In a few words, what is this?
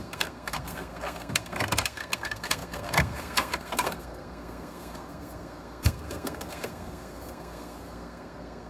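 dash kit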